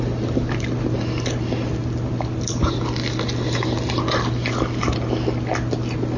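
Close-up chewing and biting of breaded fried seafood, with soft scattered crunches and clicks and one sharper click about two and a half seconds in. A steady low hum sits underneath.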